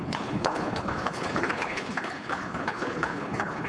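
Audience clapping in a hall: many separate, irregular hand claps rather than a dense roar of applause.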